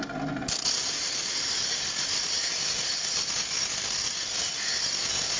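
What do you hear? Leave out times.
Bench grinder motor starting up and running with a steady hum.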